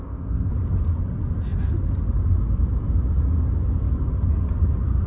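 Steady low rumble of a moving car, with road and wind noise.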